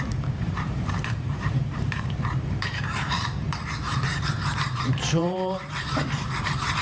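Metal spoon stirring and scraping melted sugar caramel around a pan, an irregular rasping scrape with small clicks, over a steady low hum.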